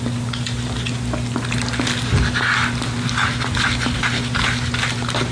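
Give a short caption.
Close-up chewing and crunching of crispy fried chicken.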